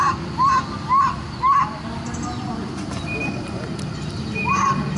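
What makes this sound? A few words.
bird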